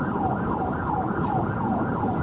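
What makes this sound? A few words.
police siren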